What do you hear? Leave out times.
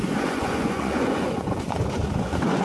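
Wind rushing over the microphone of a camera carried by a skier.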